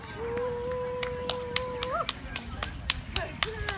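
A spectator cheering and clapping at the end of a pony's round: one long held "whoo" on a single pitch that flicks upward as it ends, then a couple of falling calls, over steady claps at about four a second.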